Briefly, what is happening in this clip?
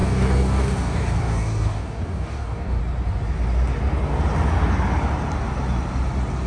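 A convoy of diesel coaches and cars driving past one after another, their engines running as each goes by. Two passes stand out.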